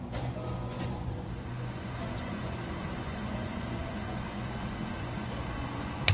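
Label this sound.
egg cracking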